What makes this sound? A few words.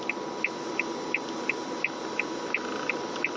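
turn signal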